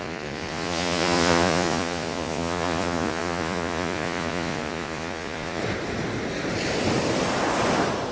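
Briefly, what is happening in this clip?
Sea waves breaking on a beach, with a steady wash of surf.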